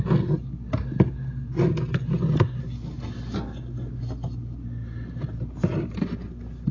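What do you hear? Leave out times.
Hands working in the tight space under a dishwasher, screwing in the water inlet valve fitting: irregular rubbing and scraping with many small clicks and knocks of metal and plastic parts, over a steady low hum.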